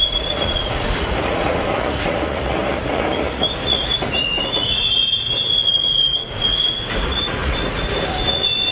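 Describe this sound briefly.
Loaded freight tank cars rolling past.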